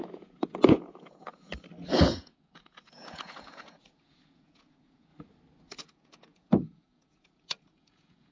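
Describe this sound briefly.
Gear being handled in a plastic kayak.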